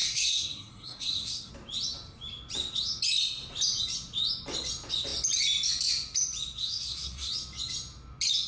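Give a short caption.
Two pet peach-faced lovebirds chirping and chattering: rapid, shrill, high chirps in irregular clusters, one after another, with short breaks between them.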